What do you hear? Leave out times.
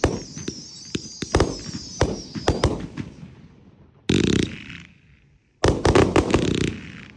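The Admiral, a 260-shot consumer firework cake, firing.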